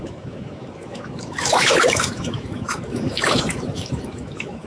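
Water splashing at the river's edge: one loud splash about two seconds in and a smaller one about a second and a half later, as a caught barbel is let back into the river.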